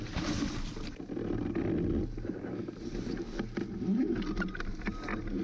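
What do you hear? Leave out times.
Wind buffeting the hang glider's camera microphone, with leaves and straw rustling and crackling against the glider's control frame as it moves across the ground.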